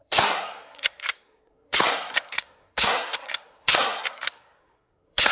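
Five single semi-automatic shots from an AR-style rifle, fired about a second apart, each cutting off quickly into a short trailing ring, with fainter sharp cracks in between.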